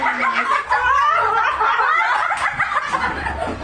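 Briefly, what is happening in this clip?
Several people laughing together, with overlapping voices and bits of talk.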